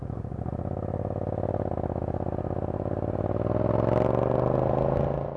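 Yamaha FZ-07 parallel-twin motorcycle engine with an Akrapovic titanium exhaust, running under way with engine speed climbing gradually in the second half, then fading out at the very end.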